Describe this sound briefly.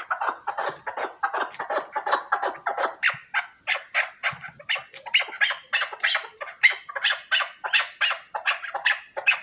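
Caged chukar partridge calling.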